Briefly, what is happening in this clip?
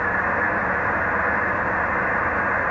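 ICOM IC-725 HF transceiver's loudspeaker giving a steady hiss of band noise with no station tuned in. This is the reference the receiver's S-meter is being set against.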